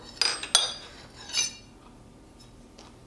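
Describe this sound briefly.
Steel parts clinking and ringing against a milling-machine vise as the knife blade is taken out.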